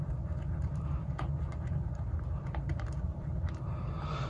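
Boar-bristle shaving brush churning thick shaving-soap lather in a bowl, a soft wet swishing with scattered small clicks.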